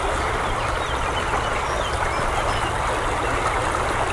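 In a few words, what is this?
stream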